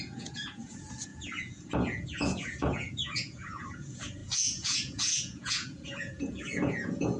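Birds chirping in quick short calls, most strongly about four and a half seconds in. There are a few dull knocks about one and a half and two and a half seconds in.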